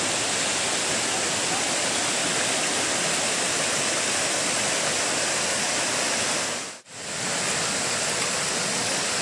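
Shallow rocky stream rushing over boulders in small rapids: a steady rush of water that drops out for a moment about seven seconds in.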